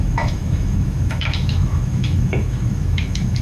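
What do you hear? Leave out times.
Oil spitting in a frying pan of sausages: scattered faint pops and ticks at irregular intervals, over a low steady hum.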